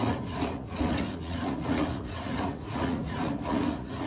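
Wooden grill scraper with burned-in grooves being pushed back and forth along metal grill grate bars, scraping off cooked-on residue in rhythmic strokes, about two a second.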